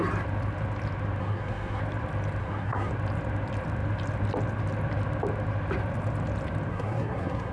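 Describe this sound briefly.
A wooden spoon stirring a thick, creamy shredded-chicken filling in a pan: wet, squishy stirring with a few sharp knocks of the spoon against the pan, over a steady low hum.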